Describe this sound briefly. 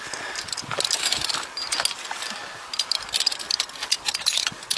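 Via ferrata lanyard carabiners clicking and scraping along a steel safety cable during a climb: an irregular run of sharp metal clicks and short scrapes.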